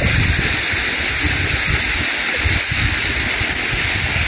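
Outdoor ambience of low, gusty wind rumble on the microphone over a steady high hiss, with faint water sloshing around a man wading in a pond.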